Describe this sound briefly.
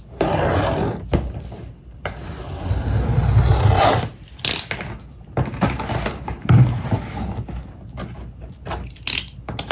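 A cardboard shipping box being opened by hand: packing tape is slit and torn off, and the flaps scrape and rustle as they are handled, in separate bursts with scattered clicks.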